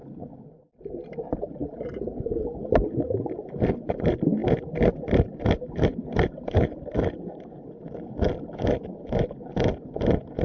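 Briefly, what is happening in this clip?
Muffled underwater water noise heard through a submerged camera.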